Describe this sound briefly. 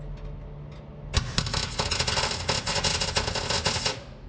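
Welding arc crackling on sheet steel as a new floor pan is tacked into a 1958 VW Beetle, in two runs.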